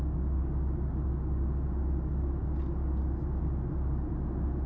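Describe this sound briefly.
Steady cabin noise inside a Boeing 737-800 with its engines running: a loud, even, deep rumble that holds without change.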